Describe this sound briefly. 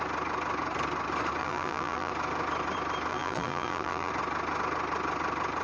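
A motor running steadily at an even pitch, with a constant whine over its hum.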